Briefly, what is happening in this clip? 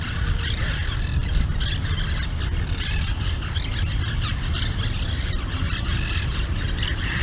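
Small birds chirping and twittering continuously in the background over a steady low rumble.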